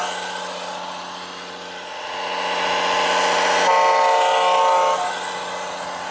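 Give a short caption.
Truck engine sound from a scale RC truck's sound module, running steadily and slowly rising in pitch, with two air-horn blasts.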